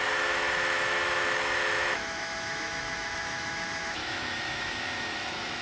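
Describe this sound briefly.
Cordless water flossers (oral irrigators) running one after another.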